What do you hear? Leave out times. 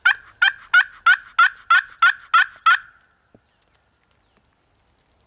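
Turkey yelping.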